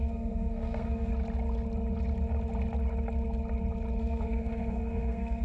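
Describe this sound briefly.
Small boat's motor running steadily at low towing speed: a deep, even hum whose pitch stays the same throughout.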